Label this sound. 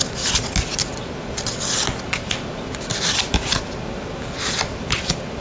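booster pack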